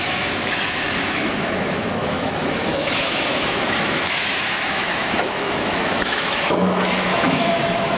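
Ice hockey game in an indoor rink: a continuous wash of skate blades scraping the ice, broken by about half a dozen sharper scraping bursts and knocks of sticks and puck.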